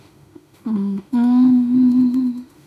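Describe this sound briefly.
A woman's closed-mouth 'mm-hmm' hum: a short lower note.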